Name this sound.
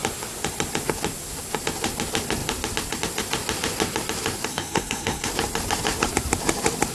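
cup tapping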